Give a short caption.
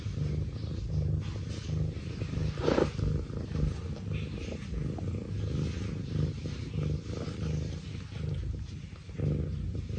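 Mother cat purring steadily while nursing a kitten, the purr swelling and easing in a regular slow rhythm with her breathing.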